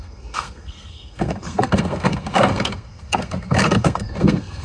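Hard plastic toys being handled: a quick run of knocks and clatters for about three seconds, starting one and a half seconds in.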